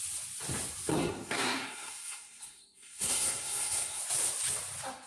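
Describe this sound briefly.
Metal spoon scraping and clinking against a stainless steel bowl in two rasping spells, with a couple of sharper clinks in the first.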